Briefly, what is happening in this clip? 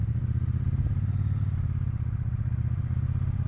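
2018 Triumph Bonneville T120's 1200 cc parallel-twin engine running with a steady exhaust pulse.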